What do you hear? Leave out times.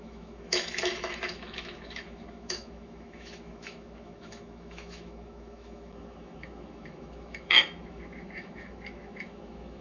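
Cutlery clinking and tapping against a ceramic plate in scattered light clicks, over a faint steady hum.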